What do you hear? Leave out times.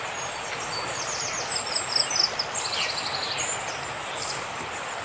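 Steady rushing of a river in flood, with birds calling over it: repeated high chirps, short rapid trills, and a few falling whistled calls.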